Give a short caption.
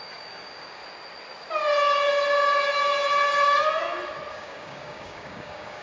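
Horn of BDZ Cargo class 07 'Ludmilla' diesel locomotive 07 061.5.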